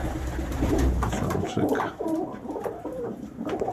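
Domestic pigeons cooing in a loft, several short low calls.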